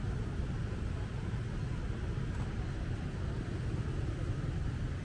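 Steady low rumble of busy street traffic, mostly motorbikes passing.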